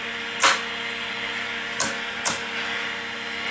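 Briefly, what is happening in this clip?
Becker Monaco car radio giving out a steady radio-static hiss over a low hum while it is tuned between stations, with about six sharp clicks from its pushbuttons and knobs.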